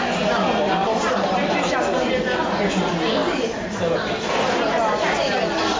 Da'an District, Taipei - Eslite Bookstore
信義區, 台北市 (Taipei City), 中華民國, 13 July